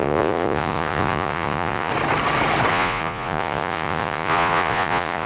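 Wind buffeting the microphone on a moving motorcycle, a loud rushing noise, with the motorcycle engine's low hum running underneath.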